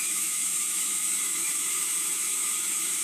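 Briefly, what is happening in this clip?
Sawmill saw running steadily.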